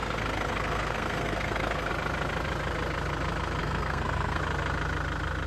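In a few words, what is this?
diesel engine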